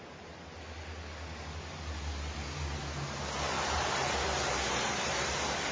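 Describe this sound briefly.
Canadair firefighting aircraft's engines droning as it touches down on the sea and skims the water to scoop a load.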